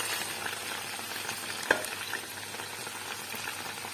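Fried beef pieces sizzling as they go into a pan of hot marinade sauce, a steady frying sizzle with a single sharp knock about two seconds in.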